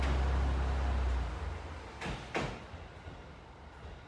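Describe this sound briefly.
KiHa 200 series diesel railcar pulling away.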